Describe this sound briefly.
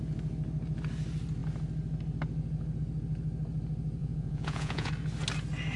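Vehicle engine running steadily, heard from inside the cab: an even low hum with a fine, regular pulse.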